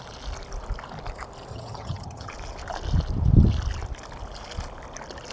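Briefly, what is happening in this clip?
Water pouring into a planting hole around a sapling, trickling and splashing into muddy soil.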